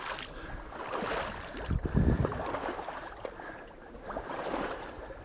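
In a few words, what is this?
footsteps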